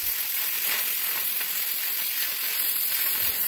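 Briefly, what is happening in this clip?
Oxy-fuel cutting torch cutting through steel plate: a steady hiss from the flame and oxygen jet as the molten metal is blown through.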